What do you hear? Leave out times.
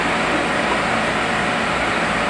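Steady, even hum and hiss of running equipment, with a few faint steady tones and no distinct events.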